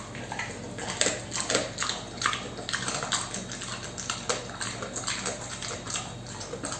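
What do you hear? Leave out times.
A dog gnawing and crunching on a chew treat held between its front paws: irregular clicks and crunches throughout, a few of them louder, over a faint steady low hum.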